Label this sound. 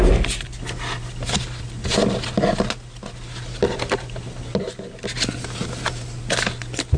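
card pack wrapper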